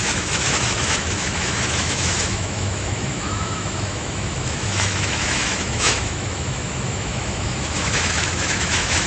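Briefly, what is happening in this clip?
Thin plastic bag crinkling in repeated bursts as fish are taken out of it by hand.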